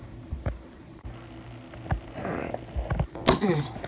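Scissors cutting through the tape seal on a cardboard box: faint scraping and small clicks, then one sharp, loud click about three and a half seconds in as the flap comes free.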